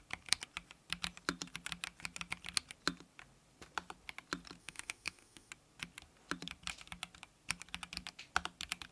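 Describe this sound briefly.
Fast typing on an Asus ROG Azoth mechanical keyboard fitted with factory-lubed ROG NX Red linear switches: dense runs of keystrokes broken by a few short pauses.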